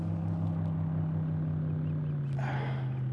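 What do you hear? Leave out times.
A motorboat engine running steadily.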